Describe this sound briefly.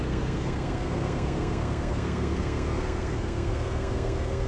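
Sodi RT8 rental go-kart's single-cylinder four-stroke engine at racing speed, heard onboard.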